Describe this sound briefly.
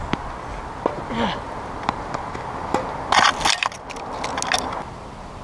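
Tennis ball popping off rackets and bouncing on a hard court.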